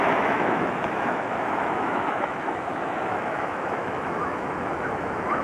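Steady rushing of wind and surf on a camcorder microphone, an even hiss with no distinct events.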